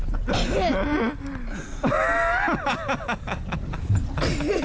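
A man laughing and calling out in short bursts, loudest about two seconds in, over a steady low rumble of wind and boat noise.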